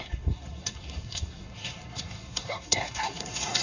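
Wellington boots splashing and stepping in a shallow puddle on gravel, soft splashes and small crunches, with low wind rumble on the microphone.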